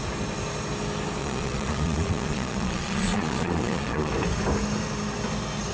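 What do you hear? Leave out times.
Heavy diesel construction machinery running steadily, an excavator and a dump truck, with several bursts of clanking and rattling.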